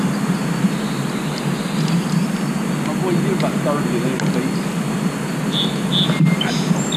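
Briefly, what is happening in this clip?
A few low knocks and thumps against a kayak while a smallmouth bass is landed and handled at the side of the boat.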